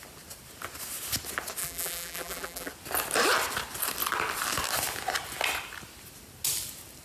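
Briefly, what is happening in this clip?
Hands handling a small red bird-shaped purse and slime add-ins.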